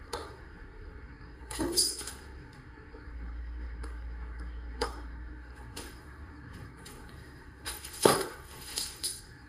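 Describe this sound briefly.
Scattered metallic clicks and clinks of a hex key and small metal parts being worked on an e-bike hub motor, with a few louder clinks late on, over a steady low hum.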